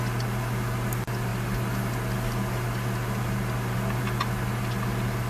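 Steady low hum with a few faint, short clicks.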